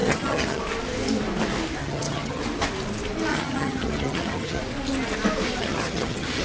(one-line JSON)
{"title": "dry rock garden, Ginkakuji, Kyoto - after the rain, standing still, flow of steps on sand and wooden foors", "date": "2014-11-02 14:34:00", "latitude": "35.03", "longitude": "135.80", "altitude": "96", "timezone": "Asia/Tokyo"}